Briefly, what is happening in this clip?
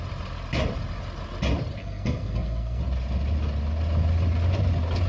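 Dump truck's diesel engine running, its note rising and falling, as the hydraulic tipper bed raises and the load of dirt slides out.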